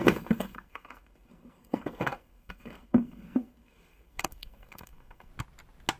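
Irregular light knocks, taps and clicks as a plastic waste bin and its lid are handled and set down on a wooden tabletop, with a quick run of sharp clicks near the end.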